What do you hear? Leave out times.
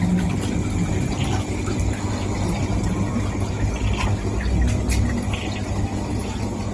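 Steady trickle of running water from a model nativity scene's water feature.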